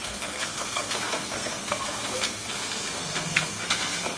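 Wire whisk beating a runny egg mixture in a bowl: a steady wet sloshing with many light clicks of the wires against the bowl.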